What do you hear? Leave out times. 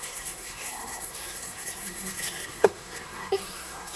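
Half a lemon scrubbed over a tarnished copper bowl: a rubbing, scratchy sound in bursts with brief pauses, with a few light knocks of the bowl.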